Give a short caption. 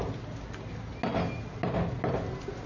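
Butcher's cleaver chopping goat meat on a wooden chopping block: about ten sharp knocks at an irregular pace.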